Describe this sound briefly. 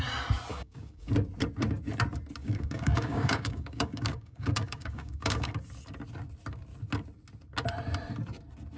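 Irregular clicks, knocks and rubbing handling noise from hands working on a faucet's braided supply hoses and mounting hardware under a bathroom sink, close to the microphone.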